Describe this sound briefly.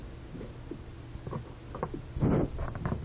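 Small plastic toy figurines being handled and set down, with scattered light clicks and taps against a desk and a metal lamp base.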